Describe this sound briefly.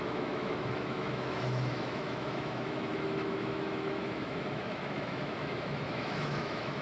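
Steady road noise inside a moving car on a highway: the continuous rush of tyres and engine heard from the cabin.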